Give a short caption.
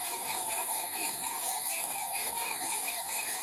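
Tractor-powered bajra (pearl-millet) thresher running at working speed while stalks are fed into it: a loud, continuous mechanical clatter and squeal from the drum, pulleys and belts.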